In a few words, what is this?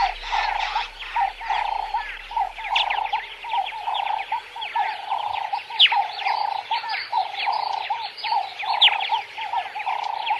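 soundtrack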